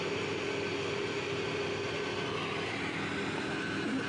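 A steady machine hum with a constant low drone and even background noise.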